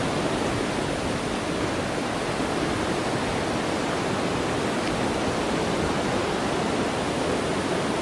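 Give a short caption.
Mountain stream water rushing steadily, an even, unbroken noise without any distinct splashes.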